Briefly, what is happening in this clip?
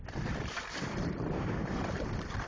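Wind rushing over a phone's microphone while skiing downhill, buffeting in uneven surges.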